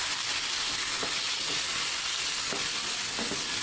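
Chicken roast sizzling in a nonstick kadai while a wooden spatula stirs it, cooking in its own released juices with no water added. A few light knocks of the spatula against the pan come through the steady sizzle.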